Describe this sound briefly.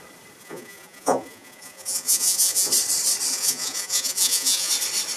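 Fingers and palms rubbing dry pastel into drawing paper to blend it.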